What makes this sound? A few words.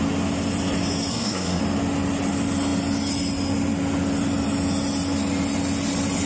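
motor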